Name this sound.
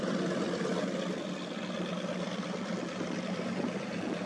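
motorboat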